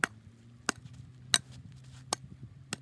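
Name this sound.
pickaxe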